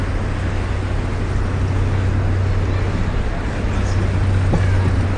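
Steady low rumble of city traffic at street level. A faint high-pitched whine fades out about two seconds in.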